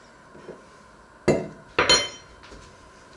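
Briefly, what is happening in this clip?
Crockery and a plastic desk clock being set down and shifted on a wooden worktop: a series of separate knocks and clatters.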